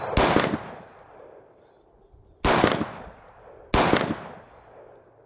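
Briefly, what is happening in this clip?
Pistol shots fired in quick strings of two to five, each with a ringing tail, about eight strings in all. A short high beep sounds just before each of the first two strings.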